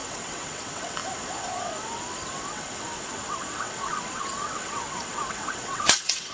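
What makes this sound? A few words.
gunshot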